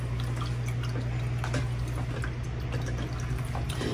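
Small stacked-stone tabletop water fountain trickling steadily, with a low steady hum beneath and a few faint light ticks.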